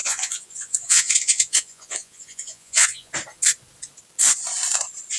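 A match struck against a matchbox: several short scratching strikes, the loudest just under four and a half seconds in, followed by a brief hiss as it flares.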